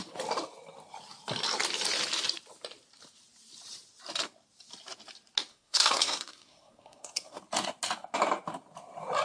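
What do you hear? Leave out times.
Wooden toy blocks and small plastic toy pieces clattering and scraping on a wooden floor as a plastic toy front loader is pushed into them and scoops them, with many sharp knocks in quick runs.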